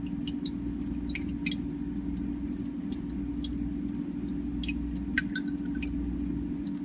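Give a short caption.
Steady low hum of an aquarium pump with a slow throb underneath, and many faint scattered ticks and drips of water.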